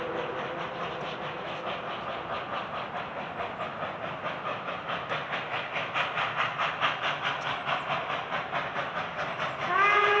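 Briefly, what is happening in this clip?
Steam locomotives Reading & Northern 425 and CNJ 113, double-heading, working hard as they pull away, with steady, rapid chuffing from their stacks.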